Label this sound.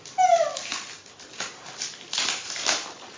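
animal squeal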